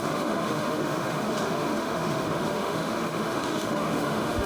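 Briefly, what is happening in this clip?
Whole spices, fennel seeds, cardamom, cinnamon and poppy seeds, frying in hot oil in a pan: a steady sizzle with many small crackles throughout.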